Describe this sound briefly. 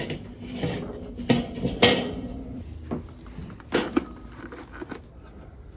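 Metal clanks and rattles of a steel cooking grate being set down on a Weber kettle grill and shifted into place.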